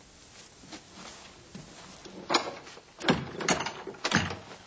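Several knocks and thuds on wood in the second half, three or four of them about half a second apart, the heaviest two about a second apart.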